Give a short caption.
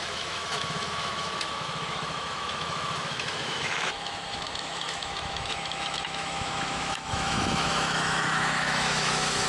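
Road traffic.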